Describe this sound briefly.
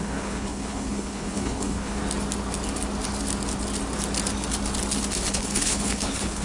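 Light scattered clicks and soft rustling as a cat bats at a feather wand toy, over a steady low hum.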